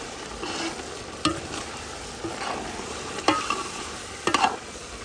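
A metal ladle stirring thick duck curry in a large metal pot, scraping through the meat and knocking against the pot a few times with a short metallic ring, over a steady sizzle from the cooking pot.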